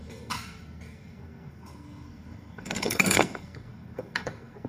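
Metal parts of a starter motor being handled and fitted by hand: a short clatter about three seconds in, then a few light clicks.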